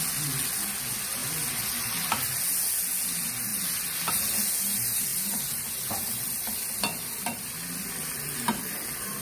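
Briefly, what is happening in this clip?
Pork and bamboo shoot strips sizzling as they are sautéed in a frying pan, stirred with a wooden spatula, with a few sharp taps of the spatula against the pan.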